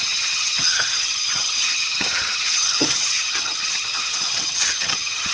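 Footsteps on a bamboo-pole footbridge, soft knocks about every two-thirds of a second, over a steady high hiss.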